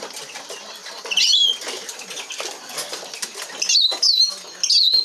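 A young male Eurasian siskin flutters and hops about in a wire show cage. Its wings rattle briefly against the bars and perches. High, sharp siskin chirps glide down in pitch, one a little over a second in and three in quick succession near the end.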